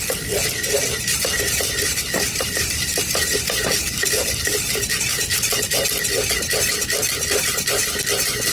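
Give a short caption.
Coffee beans being stirred with a wooden spatula in a round-bottomed cast iron pot during home roasting: a continuous dense patter of small clicks and scrapes as the beans tumble.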